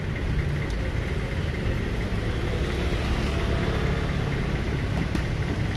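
A steady low rumble like an idling engine, with one light click about five seconds in.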